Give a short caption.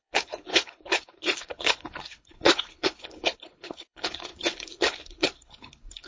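Close-miked chewing of crisp food.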